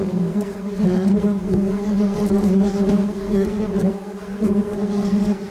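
Hum of a honeybee colony in its hives: a steady buzz whose loudness rises and falls.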